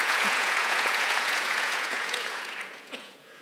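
Audience applause in a theatre hall, dying away about two and a half seconds in.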